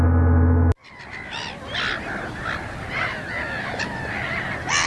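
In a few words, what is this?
gong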